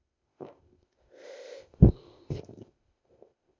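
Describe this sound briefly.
Close-miked mouth sounds while drinking water after very spicy food: swallowing, breathy exhales and small clicks.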